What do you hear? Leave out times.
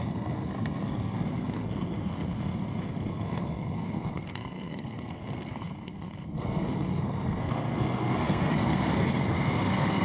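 Antique Butler (Coleman) Model 151 gasoline blowtorch burning with a steady rushing noise.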